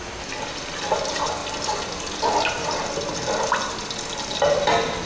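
Whole cumin seeds sizzling faintly in warm oil in an aluminium pot, with small scattered crackles, while a wooden spatula stirs and scrapes against the pot now and then.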